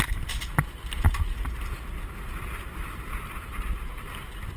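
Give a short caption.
Mountain bike ridden fast over a dirt forest trail, heard from an onboard camera: a steady low rumble of tyres and wind, broken by frequent sharp knocks and rattles as the bike jolts over roots and bumps.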